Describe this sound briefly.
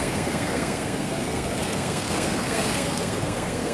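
Narayani River in flood: a wide, fast current of brown floodwater rushing past, a steady noise of moving water with no breaks.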